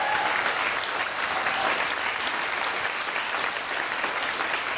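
Audience applauding: dense, steady clapping in a hall.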